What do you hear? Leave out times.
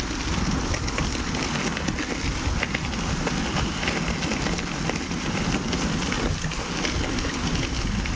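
Tyre of a Ninebot One E+ electric unicycle crunching steadily over a gravel path, with wind rumbling on the microphone and an occasional sharp click from a stone or bump.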